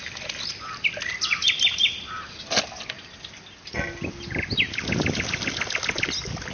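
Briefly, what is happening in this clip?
Birds chirping and calling.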